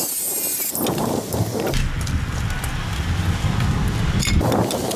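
A few knocks and steps of a wooden board and boots on a wooden porch floor, over a low rumble that sets in about one and a half seconds in. The loudest knock comes near the end.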